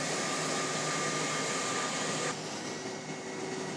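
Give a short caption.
Airbus A319 jet engines running at taxi thrust.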